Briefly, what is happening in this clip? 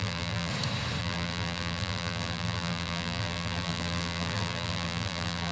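Claas Lexion 7400 combine harvester running under load while harvesting barley: a steady drone with a faint high whine over it, growing slowly louder as the machine approaches.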